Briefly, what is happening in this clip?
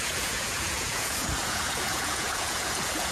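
Jungle stream water running steadily.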